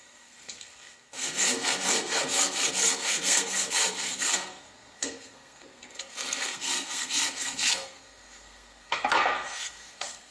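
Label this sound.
hand tool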